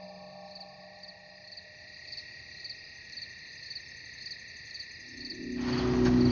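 Crickets chirping at night, a faint even pulse of about two chirps a second. Near the end a low steady hum swells in and gets much louder.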